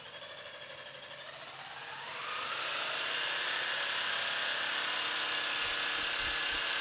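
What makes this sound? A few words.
machine whine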